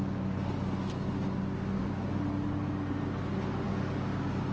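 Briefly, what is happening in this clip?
Husqvarna YTH22V46 lawn tractor's V-twin engine running steadily under load, its mower deck cutting through tall weeds and brush, with a few brief crackles.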